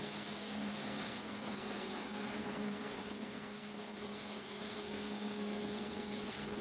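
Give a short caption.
Steel wire straightening and cutting machine running steadily: a loud, continuous mechanical whir with a high hiss and a constant hum.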